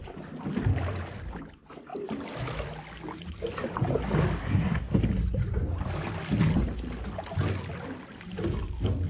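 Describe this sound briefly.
Water lapping and slapping unevenly against the hull of a small aluminium fishing boat, with gusty wind noise. No engine is running.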